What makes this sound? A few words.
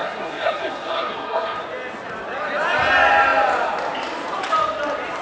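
people shouting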